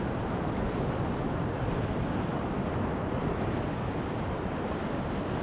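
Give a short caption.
Whitewater rushing through a creek rapid: a loud, steady rush of water with no break.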